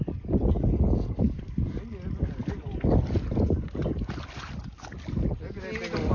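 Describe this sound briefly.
Strong wind buffeting the microphone, a rough low rumble that rises and falls in gusts.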